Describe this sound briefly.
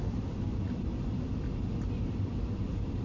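Steady low rumble of jet engines and rushing air inside an airliner cabin as the plane descends on approach to land.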